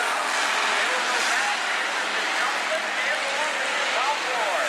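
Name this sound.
race car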